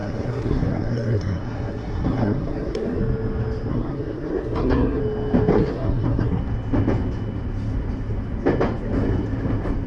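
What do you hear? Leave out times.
JR West 223 series electric train running, heard from the front of the leading car: a steady rumble with repeated clacks of the wheels over rail joints and points.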